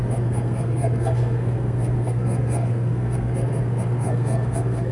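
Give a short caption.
Graphite pencil sketching on drawing paper: quick runs of short, scratchy strokes over a steady low hum.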